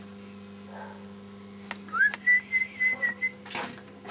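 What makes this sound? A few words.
whistling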